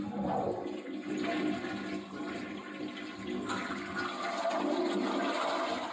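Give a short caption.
Toilet flushing.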